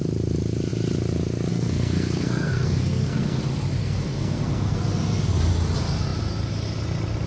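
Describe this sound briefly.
Motorcycle engines passing through a hairpin bend one after another, the engine note rising and falling as each rider slows for the corner and accelerates out.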